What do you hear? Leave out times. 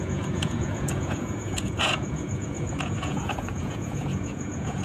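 Soft copper air-conditioner tubing being wound by hand around a plastic pipe to bend it into a coil.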